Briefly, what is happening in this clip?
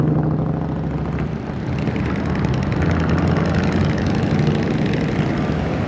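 Engines of a line of touring motorcycles riding past one after another, a loud steady rumble whose pitch shifts as each bike goes by.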